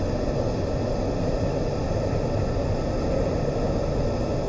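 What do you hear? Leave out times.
A steady hum and hiss with a few faint, unchanging tones and no distinct events.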